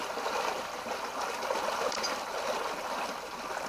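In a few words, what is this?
flood water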